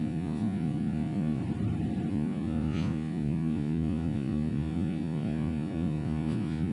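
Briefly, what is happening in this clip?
Boeing 777 jet engines and airframe heard from inside the cabin by the wing: a steady, deep rumble while the airliner moves on the ground, with a couple of faint clicks.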